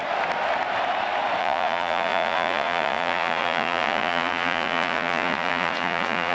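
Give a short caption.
Large arena crowd applauding.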